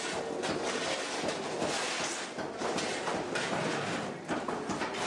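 Interior wall being demolished by hand: a dense, continuous clatter and crumble of breaking wall material and falling debris, with many knocks.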